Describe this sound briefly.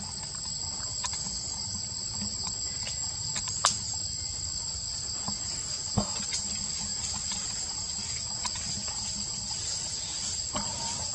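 Steady forest insect chorus, a constant high buzz holding two even pitches.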